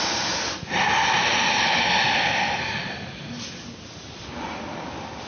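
A woman's slow, deep breathing, heard close up: a short breath at the start, a longer one from about a second in that fades out over two to three seconds, then a quiet stretch before the next breath.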